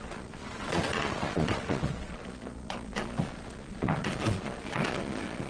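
Soft rustling and brushing of bedding, a string of brief scrapes and rustles starting about half a second in, over a faint room hum.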